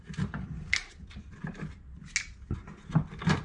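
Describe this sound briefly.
Rusty steel bolts clinking as they are dropped one by one into a bowl of citric acid solution. Several separate clicks.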